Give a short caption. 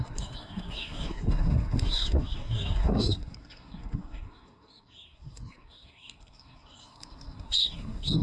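Finches chirping over and over in short high notes.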